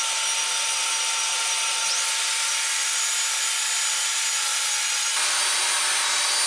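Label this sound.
mortiser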